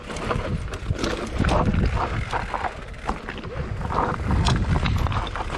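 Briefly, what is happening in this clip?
Mountain bike ridden fast down a rough trail: wind rumbling on the microphone, with constant rattling and frequent sharp knocks from the bike over bumps and rocks.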